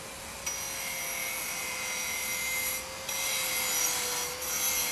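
Angle grinder running with a steady motor whine, then cutting into a metal pipe from under a second in: a harsh, high-pitched metallic grinding. The grinding eases off briefly about three seconds in, then goes on.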